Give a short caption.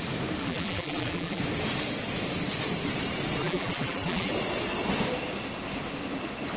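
Long freight train of container wagons rolling past at speed, its wheels clattering over the rail joints in a dense run of clicks, with some wheel squeal.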